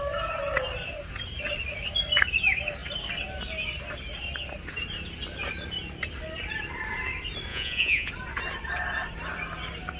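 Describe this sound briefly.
A rooster crowing.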